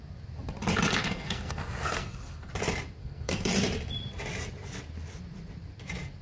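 Thin plastic sheets and a plastic frame from a taken-apart tablet screen being handled and shifted on a wooden table: irregular rustling and clattering, loudest about a second in and again about three and a half seconds in.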